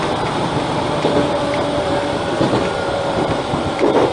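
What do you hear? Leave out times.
Enshu Railway 1000-series electric train running, heard from the cab.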